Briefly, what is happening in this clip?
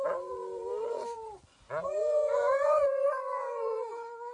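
Alaskan Malamute howling in long, wavering howls.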